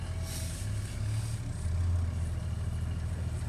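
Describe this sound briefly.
Engine of an open safari vehicle heard from its passenger seats.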